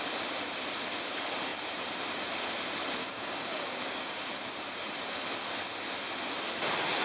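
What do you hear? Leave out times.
Waterfall plunging into a pool.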